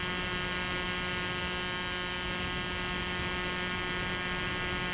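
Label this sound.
RC plane motor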